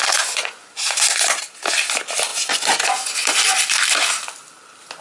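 A small paper packet being torn open and crinkled by hand: a run of crackly tearing and rustling that stops about four seconds in.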